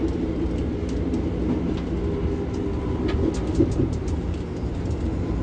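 Interior of a KRL Commuterline electric multiple unit running on the track: a steady rumble of wheels on rail, with a steady hum from the train's IGBT-VVVF traction motor drive.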